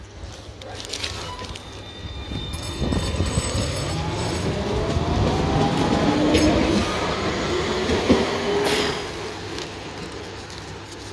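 Tram pulling away from the platform, its electric traction motors whining in several tones that rise steadily in pitch as it gathers speed, over a low rumble of wheels on rail. It is loudest as it passes close about five and a half to eight and a half seconds in, then fades.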